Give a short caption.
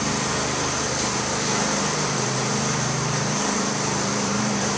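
Propane-powered floor burnisher: its small engine runs steadily with a spinning-pad hiss as it is pushed across a tile floor.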